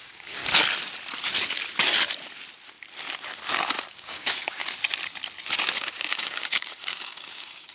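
Dry leaves and brush rustling and crunching in irregular bursts as the wounded dove is picked up out of the undergrowth, the loudest bursts about a half and two seconds in.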